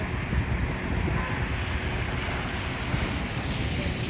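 Steady low rumble and hiss of vehicle traffic on a wet street, with no distinct events.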